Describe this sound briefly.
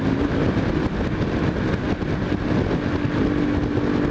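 Honda XRE 300's single-cylinder four-stroke engine running at cruising speed, with a steady rush of wind and road noise.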